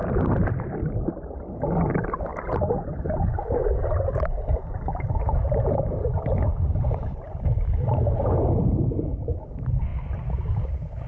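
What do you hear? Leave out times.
Surf washing and wind on the microphone.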